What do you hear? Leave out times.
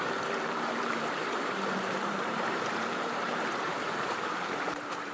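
Shallow mountain stream rushing and splashing over rocks, a steady flow of water noise.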